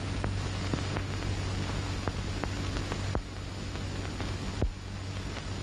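Steady hiss and low hum of an old film soundtrack, with scattered clicks and pops; the sharpest pop comes about four and a half seconds in.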